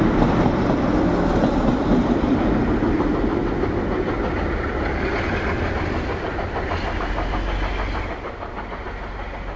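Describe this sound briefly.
Passenger coaches rolling past close by, their wheels clacking over the rail joints in a steady run.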